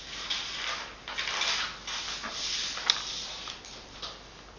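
Soft rustling and handling noises, a few short swells of rustle with a light click about three seconds in.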